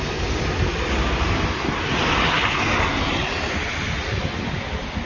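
Street traffic: a steady low rumble of double-decker bus engines and road traffic, with a hissing swell about two seconds in.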